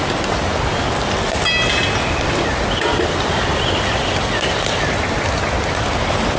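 A handful of sharp clicks and knocks as small sticks are fed into a metal wood-burning camp stove. The loudest comes about a second in and rings briefly like struck metal. A steady faint hiss runs underneath.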